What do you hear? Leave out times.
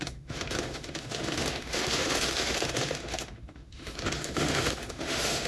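A mailed package being torn open and its wrapping crinkled and rustled by hand, in uneven bursts with short pauses and a few sharp crackles.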